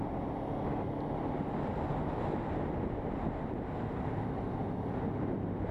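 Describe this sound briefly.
Kawasaki KLE motorcycle engine running at a steady cruise, its pitch drifting up and down a little with speed, under a heavy rush of wind and road noise.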